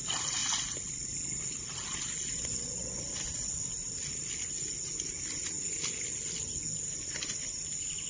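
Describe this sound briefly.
Rural outdoor ambience: a steady high-pitched insect chorus.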